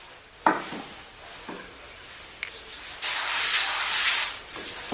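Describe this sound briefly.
Hands pressing, rubbing and rolling dough on a floured wooden board.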